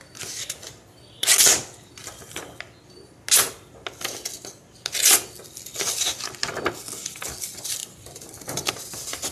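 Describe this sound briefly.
Serrated butter knife stroked across a flat sharpening stone.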